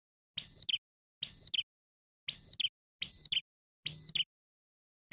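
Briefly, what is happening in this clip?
Male ashy tailorbird singing.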